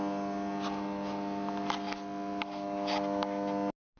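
Steady electrical mains hum: a stack of even, unchanging tones with a few faint clicks over it, cutting off suddenly just before the end.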